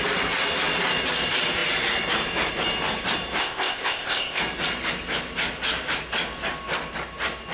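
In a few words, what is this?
steam locomotive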